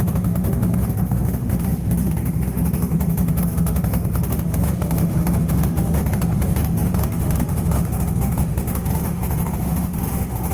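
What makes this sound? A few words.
V8 engine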